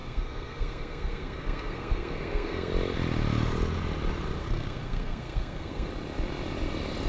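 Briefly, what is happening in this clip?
Wind and road rumble on a bicycle-mounted action camera while riding. Motor vehicles pass close by.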